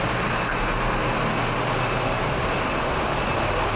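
Steady rumble and hiss of city bus diesel engines idling in the garage yard, with a low hum underneath.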